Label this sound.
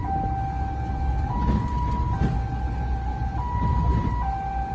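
ambulance siren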